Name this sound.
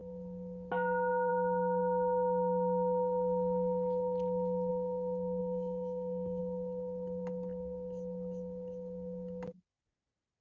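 singing bowl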